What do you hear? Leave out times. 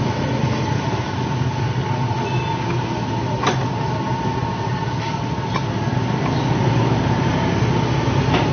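Metal parts of a Yamaha Mio M3 scooter's final-drive gearbox being handled.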